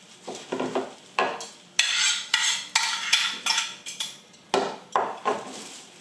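Kitchen clatter: a run of sharp knocks of utensils against pots and dishes, with a stretch of rougher scraping in the middle.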